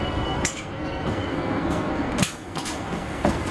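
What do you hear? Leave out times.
Inside a CAF articulated electric train coming into a station.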